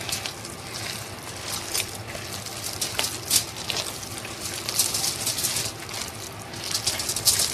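Raw minced chicken mixture with breadcrumbs and spices being squeezed and kneaded by hand in a plastic bowl: irregular wet squishing and crackling, thickest a few times along the way.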